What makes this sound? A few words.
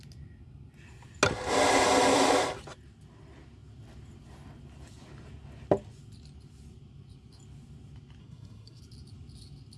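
LEGO bricks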